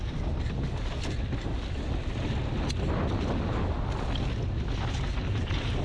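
Wind buffeting the camera's microphone while a downhill mountain bike runs fast over dry, loose dirt, with tyre noise throughout and scattered sharp clicks and rattles from rocks and the bike.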